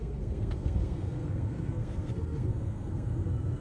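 Low, steady rumble of an idling vehicle engine, with a few faint clicks.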